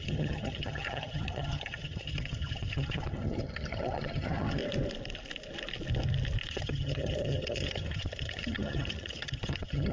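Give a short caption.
Water sloshing and gurgling, heard muffled as if by a camera held in or at the surface of the sea.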